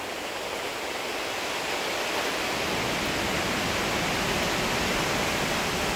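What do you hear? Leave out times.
Steady rushing outdoor background noise.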